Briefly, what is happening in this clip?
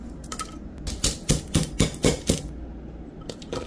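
Wooden pestle pounding chillies and garlic in a mortar.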